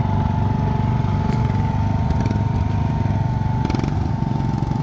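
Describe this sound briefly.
Small garden tractor engines running hard as the tractors churn through deep mud.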